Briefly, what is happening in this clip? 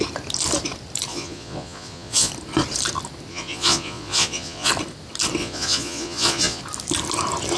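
Close-miked eating by hand: rice mixed with egg curry is squished by fingers against a stainless steel plate and chewed.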